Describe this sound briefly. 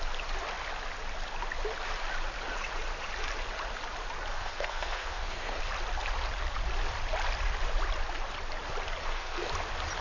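Steady rush of a flowing river.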